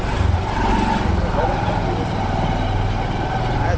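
Small two-wheeler engine running at low speed as heard from the rider's seat, a steady low rumble, with faint voices in the lane.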